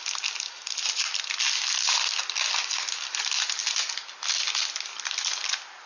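Paper wipe sachets from a screen-protector kit crinkling as they are handled and turned over, a run of irregular crackles that thins out near the end.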